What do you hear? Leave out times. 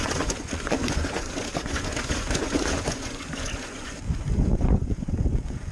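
Electric mountain bike ridden on a dirt trail: tyres rolling and rattling over dirt and rocks.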